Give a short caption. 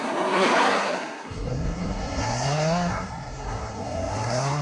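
The Porsche 911 Dakar's 3.0-litre twin-turbo flat-six is driven hard on gravel, revving up and down through gear changes. There are several loud pass-bys with the hiss of gravel spraying from the tyres.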